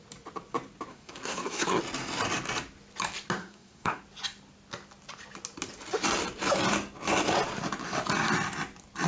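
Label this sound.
cardboard box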